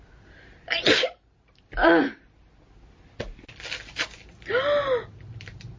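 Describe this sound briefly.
A woman sneezing.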